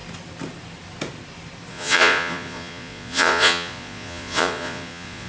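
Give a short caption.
Knife cutting cucumber on a plastic cutting board.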